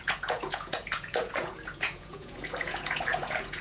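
Bath water splashing as hands, a baby's and an adult's, move and slap in a shallow bathtub: a quick, uneven run of small splashes and drips.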